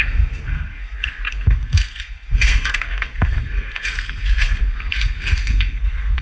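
Close handling and movement noise: rustling, low rumble and irregular clicking from gear moving against a body-worn microphone, with two sharp knocks about one and a half and two and a half seconds in, the second the louder.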